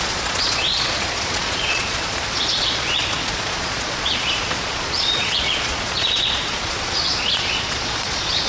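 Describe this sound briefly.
Steady rain falling, with small songbirds chirping and calling many times throughout.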